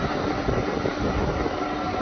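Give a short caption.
Steady road and traffic noise from riding a bicycle along a bridge roadway, with uneven rumble and a faint steady hum.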